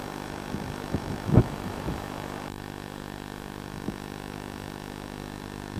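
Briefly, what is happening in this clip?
Steady electrical hum on a home-video tape recording.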